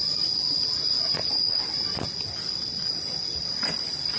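Insects chirring steadily on one high, unchanging pitch. A few short ticks or knocks sound over it, the sharpest about one and a half seconds in.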